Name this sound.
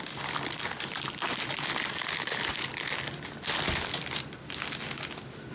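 plastic wrapping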